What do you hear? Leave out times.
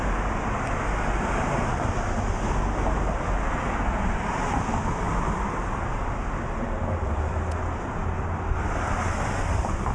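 Street traffic.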